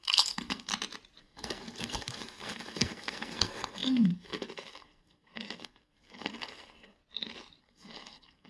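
Plastic potato-chip bag crinkling and rustling as a hand reaches in among the chips, with a few sharp crackles about half a second in, a dense stretch of rustling in the middle, then shorter rustles about once a second.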